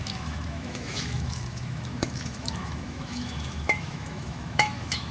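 Raw boneless chicken pieces handled by hand and dropped into a bowl: soft wet squishing, with a few light clicks, two of them short clinks of the bowl about three and a half and four and a half seconds in.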